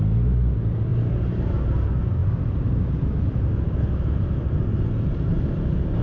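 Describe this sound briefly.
Scooter engine running as the rider pulls away from slow traffic and speeds up.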